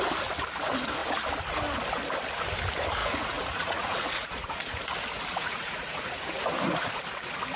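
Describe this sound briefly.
Shallow river water sloshing and splashing as two people wade through it, with scattered sharper splashes. Faint high chirps repeat throughout.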